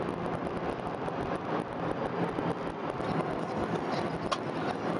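Steady road and engine noise heard inside a moving car's cabin, with one brief click about four and a half seconds in.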